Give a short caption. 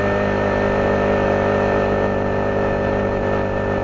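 Small engine of a motorized bicycle running under way, its pitch rising and falling as it speeds up and eases off.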